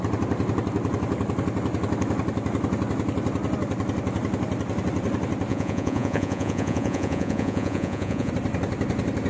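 Boat engine running steadily with a fast, even pulse.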